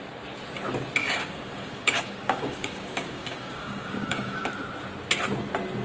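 Flat spatula stirring and scraping onion-tomato masala around a black kadai, with irregular scrapes against the pan every second or so over a faint frying sizzle as turmeric is worked in.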